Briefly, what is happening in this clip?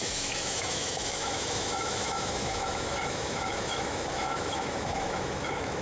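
Peanuts sizzling in ghee in a nonstick frying pan as they are stirred, just after lemon juice goes in.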